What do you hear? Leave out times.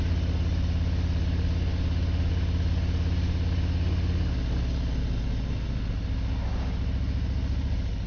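Motorcycle engine running at low road speed, a steady low drone.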